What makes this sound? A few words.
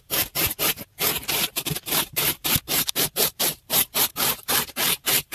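knife cutting cardboard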